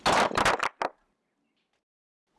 Sound effects > Natural elements and explosions
rock impact sounds distorted 01032026
sounds of rock stone destoryed sounds or impact sounds. I used audaciity with distortion effects applied.